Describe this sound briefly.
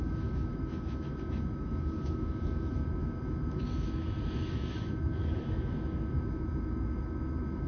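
Inside a moving ÖBB Cityjet double-deck passenger coach: the steady low rumble of the train running along the track, with faint steady whining tones and scattered light clicks.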